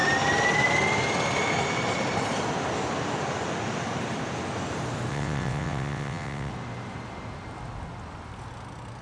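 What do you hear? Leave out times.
Electric streetcar pulling away and accelerating past.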